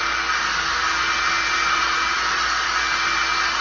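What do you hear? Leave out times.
Hand-held hair dryer running steadily, a rush of air with a steady high whine, blown onto a freshly painted wooden box to dry the wet metallic pewter paint.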